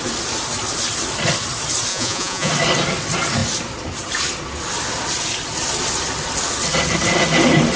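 Pull-down kitchen faucet running steadily, its spray splashing into a sink as hands rinse peeled eggs and shell under the stream.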